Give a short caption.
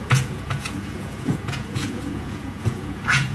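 Hands working soft bread dough on a floured plastic placemat: quiet, irregular pats, slaps and rubbing, with a few sharper taps.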